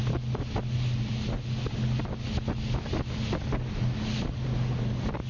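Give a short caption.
Rigid inflatable boat running at speed: a steady low engine drone under heavy wind buffeting the microphone and water rushing and spraying past the hull.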